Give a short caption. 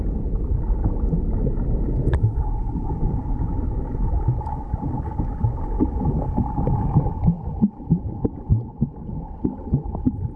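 Muffled underwater sound of shallow sea water heard through a submerged microphone: a dense low sloshing and gurgling full of small pops, with a steady hum throughout.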